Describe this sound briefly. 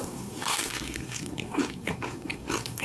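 Crunching and chewing of croffles, crisp croissant-waffle pastry, with many sharp crackles of the crust at each bite.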